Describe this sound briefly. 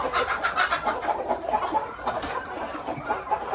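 A flock of hens and roosters clucking and calling over one another, with several louder calls standing out now and then.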